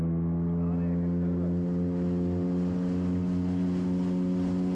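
Motorboat engine running at a steady high pitch, having just throttled up. A rush of water and spray along the aluminium hull grows louder over the first second or so.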